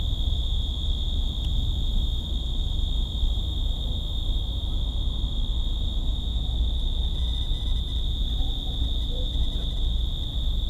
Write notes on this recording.
Noises on Cerro Gordo at half past nine at night. (Urban noise, crickets, air, distant dogs and some interference among other things.) I made this recording on April 18th, 2019, at 9:27 p.m. I used a Tascam DR-05X with its built-in microphones and a Tascam WS-11 windshield. Original Recording: Type: Stereo, Ruidos en el Cerro Gordo a las nueve y media de la noche. (Ruidos urbanos, grillos, aire, perros lejanos y un poco de interferencias entre otras cosas.) Esta grabación la hice el 18 de abril 2019 a las 21:27 horas.